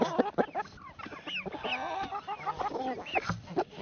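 A flock of chickens clucking close to the microphone, many short calls overlapping one another.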